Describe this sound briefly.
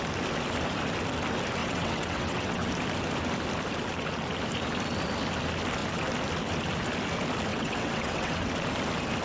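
Steady rain falling, an even noise with no pause or change.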